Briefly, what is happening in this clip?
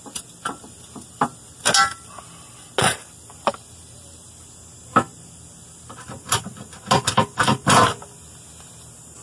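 Scattered clicks, taps and knocks of car-body parts and hand tools being handled.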